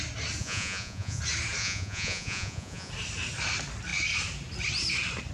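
Animal calls: about a dozen short, high cries one after another, with one call about four and a half seconds in that rises and falls in pitch.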